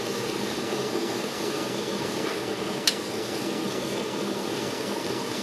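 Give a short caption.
Steady kitchen noise at a street-food steak stall: an even hiss over a constant machine hum.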